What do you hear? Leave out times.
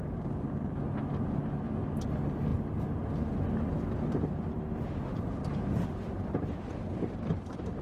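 Toyota 4Runner driving, heard from inside the cab: steady engine and road noise with a low hum, with scattered knocks and rattles while it runs over the rough dirt forest track.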